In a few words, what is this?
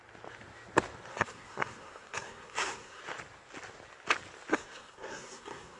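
footsteps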